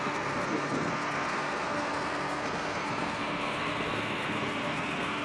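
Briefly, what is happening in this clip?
Reed-harvesting boat's engine and conveyor machinery running steadily.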